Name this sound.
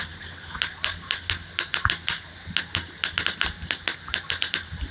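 clicks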